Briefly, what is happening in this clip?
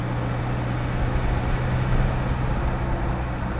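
Isuzu KB300's 3.0 turbo-diesel engine and stock exhaust running while the bakkie drives, heard from under the truck together with tyre and road noise.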